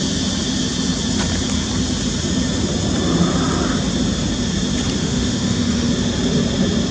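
Steady, unchanging background drone: a continuous high-pitched shrill hiss over a low rumble.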